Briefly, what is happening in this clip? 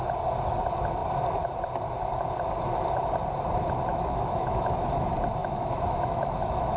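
Steady rush of wind and tyre noise picked up by a handlebar-mounted camera on a road bike riding along an asphalt road, loud and unbroken.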